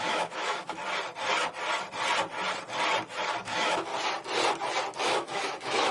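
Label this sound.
hand saw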